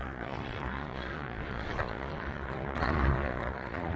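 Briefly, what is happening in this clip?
Aggressive inline skate wheels, new 64 mm wheels on a Ground Control Mega frame, rolling over asphalt and concrete in a steady rumble, with wind buffeting the microphone.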